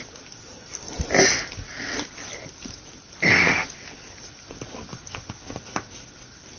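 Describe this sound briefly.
A dog sniffing and huffing in short, breathy bursts as it mouths and tugs at a toy, about six of them at irregular intervals.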